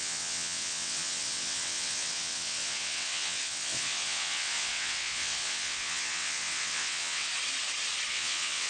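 Fine water spray hissing steadily as it falls on leafy garden plants and soil while they are watered.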